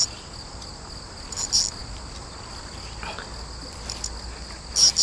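Insects trilling: a steady high-pitched trill, with louder bursts of chirping at the start, nearly two seconds in, and near the end.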